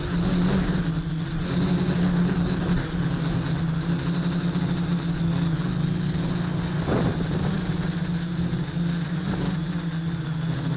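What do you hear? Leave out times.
Quadcopter's four SunnySky 980 kV brushless motors and propellers whirring steadily in flight, heard from a camera on the frame, with a steady hum that wavers slightly in pitch as the throttle changes and wind noise.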